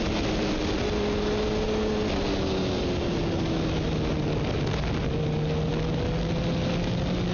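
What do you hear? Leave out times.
2012 Kawasaki ZX-6R inline-four sportbike engine at track speed.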